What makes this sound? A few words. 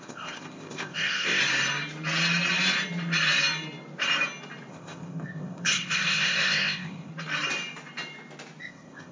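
roller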